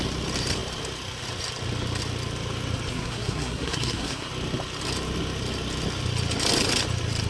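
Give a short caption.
Small motorcycle engine running at low speed while riding over a rough dirt road, with scattered rattles and knocks from the bumps.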